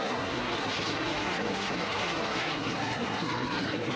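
Super Salto jet sailplane flying by, its small jet engine giving a steady rushing noise.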